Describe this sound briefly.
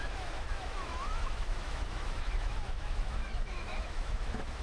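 Wind buffeting the microphone as a steady low rumble, over small waves breaking and washing at the water's edge.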